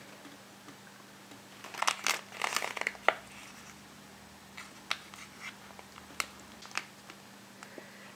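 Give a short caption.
Thin clear plastic candy molds crinkling and crackling as hands flex them to pop out gummy candies, in scattered clicks and short bursts.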